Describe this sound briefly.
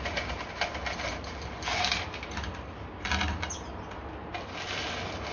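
Small stones poured from a plastic cup onto a potted succulent's soil as a top dressing, rattling and trickling in several short runs.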